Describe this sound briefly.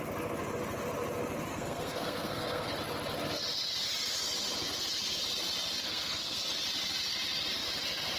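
Homemade circular sawmill running, its large blade ripping a log lengthwise. There are two long cuts.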